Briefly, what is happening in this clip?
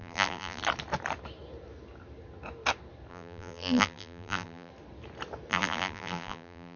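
Plastic snuffer bottle being squeezed and released at the water's surface in a plastic gold pan, sucking up gold flakes: faint scattered crinkling and clicking.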